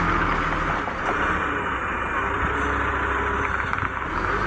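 Diesel engine of a HOWO 420 semi-truck running steadily at low speed while the truck backs up.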